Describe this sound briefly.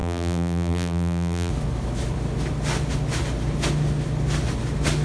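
Dexter commercial triple-load front-loading washer tumbling a load of clothes.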